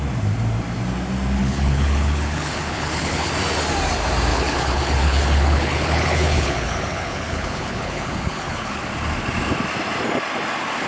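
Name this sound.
rumble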